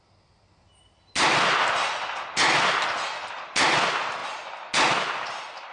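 Five semi-automatic shots from a Hi-Point 995TS 9mm pistol-caliber carbine, spaced a little over a second apart, starting about a second in. Each crack trails off in a long echo.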